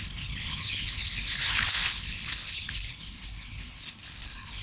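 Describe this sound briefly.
Dry leaf litter and twigs rustling and crackling as they are handled, with scattered small snaps over a low rumble.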